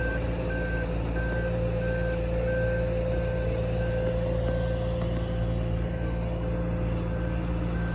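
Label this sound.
travel lift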